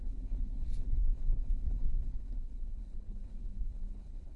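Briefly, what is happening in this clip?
Low, steady rumble of a 4x4 truck driving on a bumpy dirt trail, heard from inside the cabin, with scattered light clicks and rattles.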